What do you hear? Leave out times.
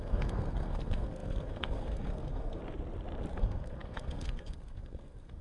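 Mountain bike riding over a dry gravel and dirt track: tyres crunching over stones, the bike rattling, and wind buffeting the microphone, with sharp knocks from bumps.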